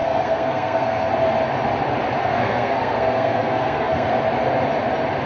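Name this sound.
background noise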